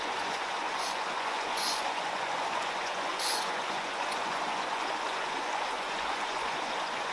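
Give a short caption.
Small rocky mountain stream running over stones: a steady rush of water, with a few brief high-pitched ticks over it.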